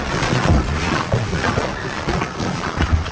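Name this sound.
footsteps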